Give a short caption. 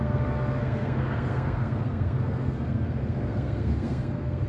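A Class 66 diesel locomotive's EMD two-stroke diesel engine works at full power (notch 8), hauling a heavy freight train up a gradient.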